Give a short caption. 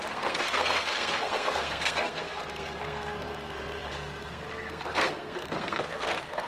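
Hydraulic excavator running while its bucket breaks up a wood-frame house, with continuous crackling and splintering of timber and sharp cracks and crashes of falling debris.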